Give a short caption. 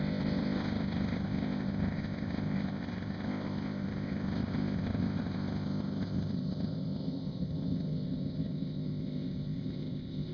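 A pack of racing go-karts running at speed, their small engines droning together steadily, a little louder early on and easing somewhat later as the pack moves around the track.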